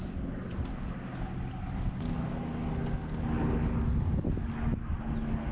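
Wind rumbling on the camera microphone over a low steady drone, which grows louder about two and a half seconds in.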